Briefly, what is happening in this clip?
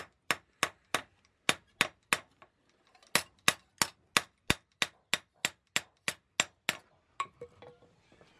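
Hand hammer striking a knife blade on a small steel anvil.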